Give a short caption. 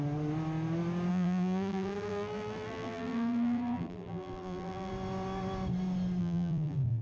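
Race car engine heard from inside the cockpit, held at high revs through a lap.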